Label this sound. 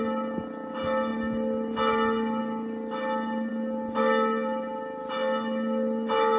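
church bell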